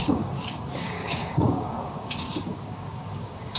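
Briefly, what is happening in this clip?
Kitchen knife slicing vegetables into half-rings on a cutting board.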